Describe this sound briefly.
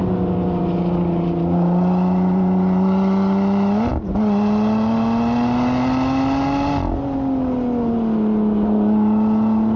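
Engine of a track-day vehicle being driven hard round a circuit. The pitch climbs steadily under acceleration and falls away for long stretches when slowing for corners, with sudden steps in pitch at gear changes.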